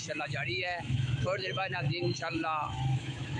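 A man talking continuously over street traffic, with a small vehicle engine running steadily underneath.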